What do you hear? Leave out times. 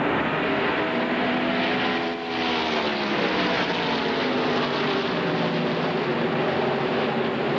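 A field of stock-car V8 engines running hard on the opening lap.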